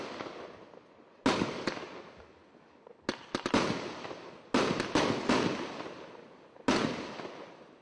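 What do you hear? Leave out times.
Kimbolton 'Get In!' 97-shot, 19 mm consumer firework cake firing.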